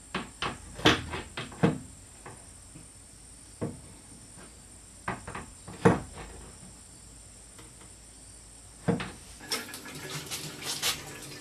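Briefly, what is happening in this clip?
Sharp clicks and knocks as pipe fittings are worked under a ceramic wash basin.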